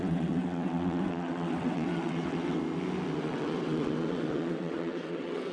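Speedway motorcycles' single-cylinder racing engines running loud and steady as the bikes race around the track.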